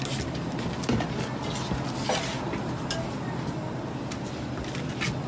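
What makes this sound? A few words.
room tone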